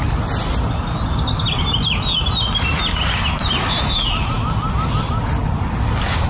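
A songbird singing: a quick twittering phrase of high chirps, then a short run of about eight evenly repeated lower notes, over a steady low rumble. A few soft steps in flip-flops on grass.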